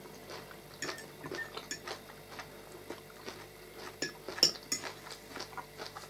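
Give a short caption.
People eating.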